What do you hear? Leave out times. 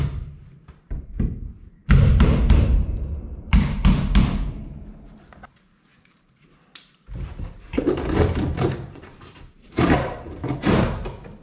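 Bouts of rapid thuds and knocks, with short lulls between, as a crowbar prises and bangs a cut-out section of the container's fibreglass wall skin loose from the foam insulation behind it.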